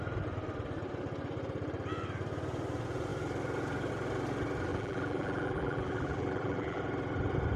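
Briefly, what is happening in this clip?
Motor scooter engine running steadily while riding.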